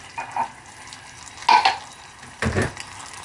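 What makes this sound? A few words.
spoon and saucepan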